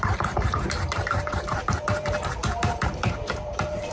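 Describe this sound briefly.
Small whisk beating egg and yogurt in a plastic bowl: quick, irregular clicking and tapping of the whisk against the bowl's sides.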